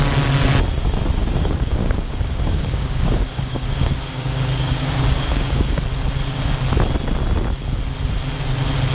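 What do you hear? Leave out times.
Multirotor drone's motors and propellers hovering with a steady hum and a thin high whine, over wind rumble on the microphone.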